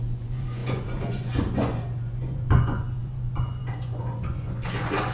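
Scattered light metallic clicks and knocks of rear suspension parts being handled, the sharpest knock near the middle, over a steady low hum.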